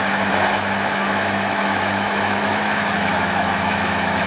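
Heavy truck's diesel engine running steadily at a constant speed, a deep even hum.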